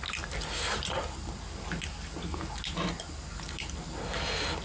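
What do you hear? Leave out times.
Close-miked chewing and crunching of food, with many irregular sharp mouth clicks and smacks.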